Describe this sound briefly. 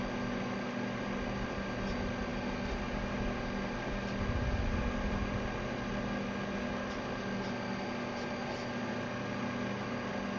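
Electric motor of a radio-controlled model boat running steadily, a constant mechanical whine.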